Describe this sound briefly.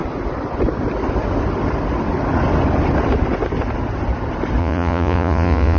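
Wind buffeting the microphone, a steady low rumble, over road traffic noise from a car at a junction.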